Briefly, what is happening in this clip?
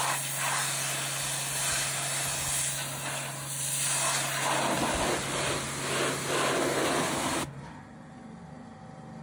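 Pressure washer jetting water into a brake drum.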